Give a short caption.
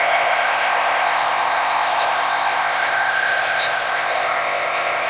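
HO scale model diesel locomotive and covered hopper train rolling past, a steady mechanical whir of the motor and wheels on the track with a few constant high-pitched tones.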